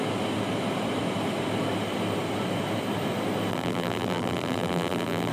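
Steady cabin noise of an Embraer 175 airliner in flight: the even drone of its two General Electric CF34 turbofan engines and the rush of air past the fuselage, heard from a seat over the wing.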